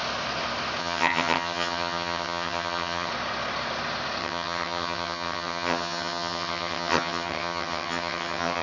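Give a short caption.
Steady, unbroken mechanical noise that holds one level throughout, with a few short clicks and chirps over it.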